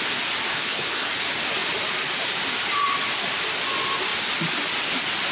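Bush background ambience: a steady, even hiss, with a few faint, short, high bird chirps a little past the middle.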